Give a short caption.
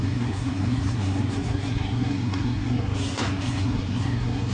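A steady low hum with a few light knocks and a brief rustle as metal parts and tools are handled on a workbench.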